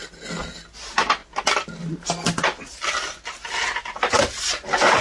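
Plastic clicks, knocks and rustling as the hose and accessories of a Swan SC15834N upright vacuum cleaner are handled and fitted, with the sharpest knock about four seconds in.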